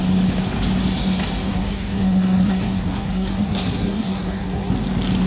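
Whiteboard marker writing on a whiteboard: a few faint short strokes and light taps, over a steady low hum of the room.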